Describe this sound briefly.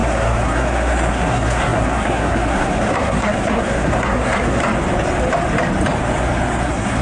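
Yonggong YGX260-7 crawler excavator's diesel engine running steadily under working load.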